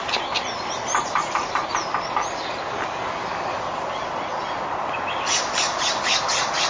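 A jay calling in two quick runs of harsh notes, about four a second, the first near the start and the second about five and a half seconds in. Faint thin chirps from smaller birds come in between.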